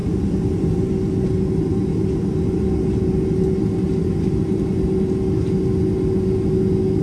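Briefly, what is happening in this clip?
Boeing 767-300ER engines at taxi idle, heard from inside the passenger cabin: a steady drone with a constant hum held on top.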